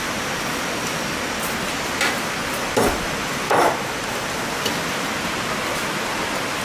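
Steady hiss of light rain, broken by three sharp knocks under a second apart near the middle, the last two the loudest.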